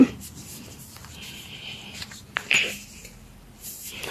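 A faint sniff at a tube of body lotion held to the nose, then two sharp clicks in quick succession about two and a half seconds in.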